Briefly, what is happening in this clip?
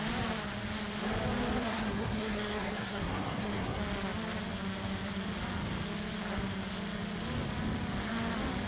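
Multirotor drone's motors and propellers humming as heard from its onboard camera: several close pitches that waver up and down as the motors change speed.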